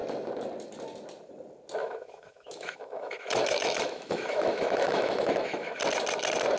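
Paintball markers firing rapid strings of shots, starting about halfway through and coming in quick bursts until the end.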